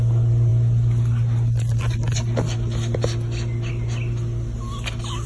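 Small dog whining, a couple of short whines about halfway through, over a steady low hum.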